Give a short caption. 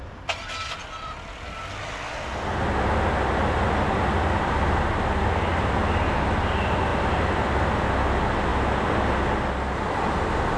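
Diesel railcar engine idling at a station platform, a steady low rumble.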